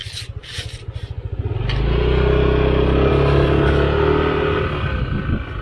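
Motorcycle engine ticking over with a few light rattles, then about two seconds in it is throttled up and pulls away, running steadily under power.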